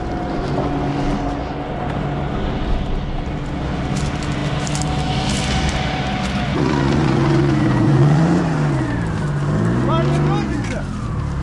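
A vehicle engine running steadily, then revving up and down several times for a few seconds from about halfway through; a man shouts near the end.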